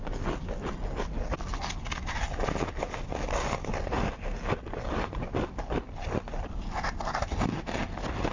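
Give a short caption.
Close-up crunching and chewing of frozen coloured ice pieces, a dense run of crackling crunches.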